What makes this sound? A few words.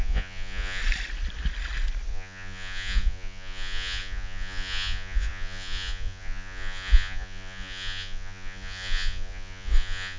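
water splashing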